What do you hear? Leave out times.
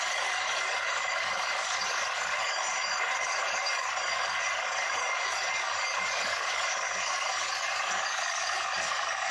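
Truck-mounted borewell drilling rig drilling into the ground, a steady loud rattling noise over the low hum of its engine.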